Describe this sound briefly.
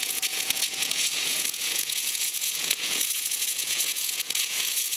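DC stick welding arc on aluminum: the electrode burning with a steady crackling hiss and many small pops throughout.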